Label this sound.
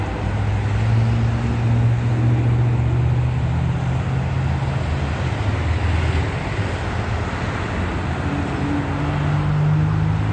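train horn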